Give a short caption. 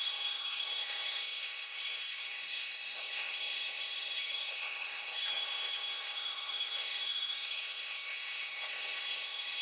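CNC router milling aluminium with an end mill: a steady high spindle whine and cutting noise.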